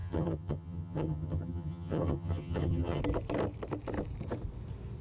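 Threaded plastic plug being screwed into a PVC cleanout adapter and PVC parts handled on a plastic table: scattered light clicks and knocks over a low rumble.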